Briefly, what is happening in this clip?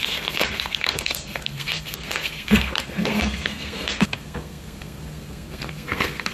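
Clear plastic cookie bag crinkling and crackling as it is handled and sealed around a cookie, in two spells of rustling.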